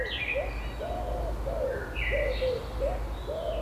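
A pigeon cooing: a steady run of short, low, rounded notes, with a few fainter, higher songbird calls.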